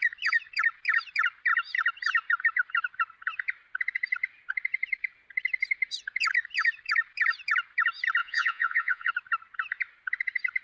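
A bird chirping in quick, continuous runs of high notes, several a second, broken by a few short, even trills.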